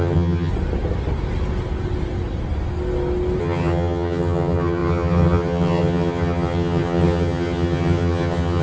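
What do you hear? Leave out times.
Tuned Audi S6 heard from inside the cabin while driving: a steady low engine and road rumble.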